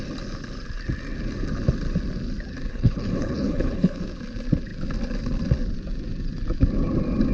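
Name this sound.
scuba regulator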